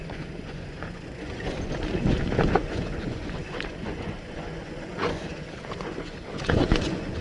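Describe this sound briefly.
Mountain bike riding downhill on a dry, rutted dirt singletrack: a steady rush of wind and tyre noise, broken by frequent sharp knocks and rattles from the bike as it goes over rocks and bumps.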